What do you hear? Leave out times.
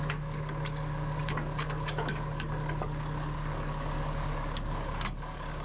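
Roll-off garbage truck's diesel engine running steadily.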